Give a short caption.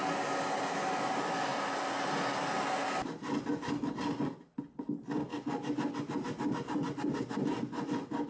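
Electric heat gun blowing steadily with a faint hum, softening old glazing putty.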